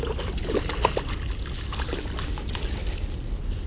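Splashing and rustling in weedy shallows as a hooked bass is brought to the bank: a jumble of short crackles and swishes over a steady hiss.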